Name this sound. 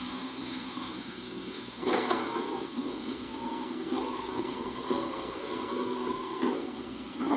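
water splash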